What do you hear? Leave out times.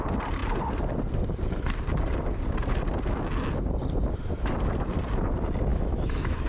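Mountain bikes rolling over a dirt jump line.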